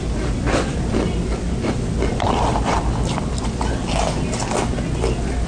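Crunchy spicy snacks, Cheez-It crackers and Crunchy Cheetos, being chewed close to the microphone, with scattered irregular crunches and one sharper click about two and a half seconds in.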